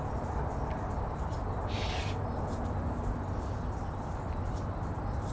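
Steady low outdoor rumble with a few faint light clicks and a brief hiss about two seconds in.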